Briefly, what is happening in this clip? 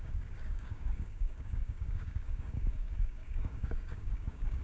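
Wind buffeting the microphone of a cyclist's camera while riding, a loud, fluttering low rumble.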